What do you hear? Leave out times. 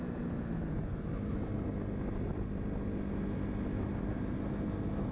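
Single-cylinder engine of a KTM RC sport bike heard from the rider's seat, pitch rising and falling as it accelerates, changes gear and eases off along the road.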